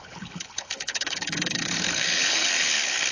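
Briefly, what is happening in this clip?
Big-game fishing reel paying out line against its drag as a hooked shark runs.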